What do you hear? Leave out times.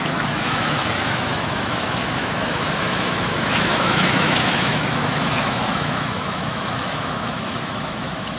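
Road traffic going by.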